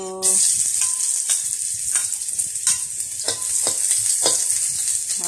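Sliced shallots dropped into hot oil in a wok, sizzling; the sizzle starts suddenly about half a second in and keeps going. A utensil knocks against the wok about every half second as they are stirred.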